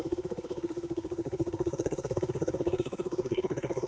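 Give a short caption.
KTM RC 200's single-cylinder engine idling steadily, running again after its dead fuel pump was replaced.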